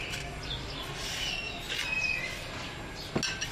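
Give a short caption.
A slotted metal skimmer stirring semolina for dry-roasting in a large aluminium pot, giving four sharp clicks of metal against the pot over otherwise near-silent stirring.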